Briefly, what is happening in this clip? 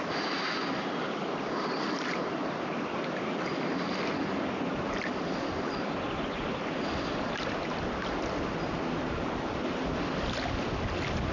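Steady rushing outdoor ambience with no clear single source.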